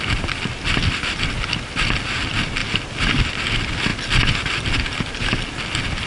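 Footsteps walking on a wharf's concrete deck, a steady pace of about two steps a second, over a constant hiss.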